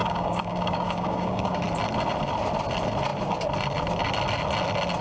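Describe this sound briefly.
Opel Astra G rally car's 1.6-litre engine heard from inside the cabin, driven hard through the gears: its note climbs and drops back again and again with the shifts.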